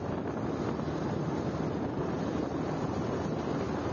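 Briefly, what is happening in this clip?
Steady wind rush on the microphone of a KTM motorcycle riding at about 63 km/h, with the bike's engine and tyre noise running underneath.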